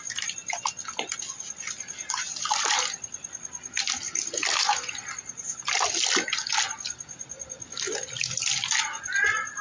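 Hands squeezing and kneading a watery slurry of geru (red ochre) and sand in a plastic bucket: irregular squelches, sloshes and drips, with the biggest splashes about 2.5, 4.5, 5.5 and 8.5 seconds in.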